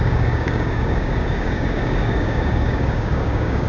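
Motorcycle riding at a steady speed on a gravel road, heard from the bike. Its engine drone blends with wind and tyre noise in a loud, unchanging rush.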